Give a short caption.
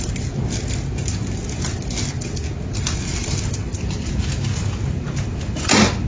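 Small scratchy clicks and rustles of hands working an LED light strip against a wall.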